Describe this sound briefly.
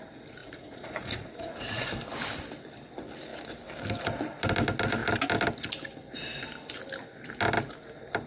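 Close-up eating sounds of a person eating by hand: chewing and mouth noises with scattered sharp clicks and scrapes.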